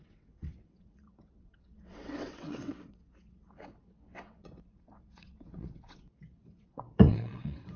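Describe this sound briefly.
A person eating goat ribs and rice by hand, with chewing and biting and scattered small clicks.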